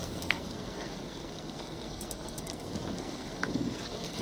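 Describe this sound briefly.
Rain falling on a car's roof and windscreen, heard from inside the car: a steady hiss with a few sharp ticks from single drops.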